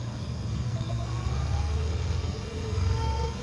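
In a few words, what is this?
hub motor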